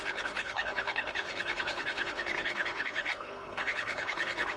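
Bench grinder motor running with a steady hum while a steel spindle gouge is held to the grinding wheel, giving a gritty grinding rasp. The grinding stops briefly about two-thirds of the way through and then resumes as the tool is put back to the wheel.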